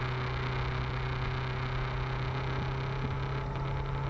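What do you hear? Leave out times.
Honda CBR600 F4i's inline-four engine pulling away and working up through the gears.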